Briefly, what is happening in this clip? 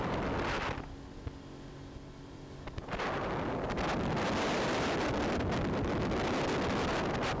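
Motorboat underway with its engine running steadily under a loud rush of wind on the microphone and water past the hull.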